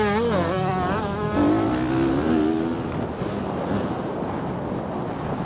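Motocross bike engine heard onboard, revving up and down with the throttle, then holding a steadier lower note; after about three seconds the engine note sinks under a rushing noise.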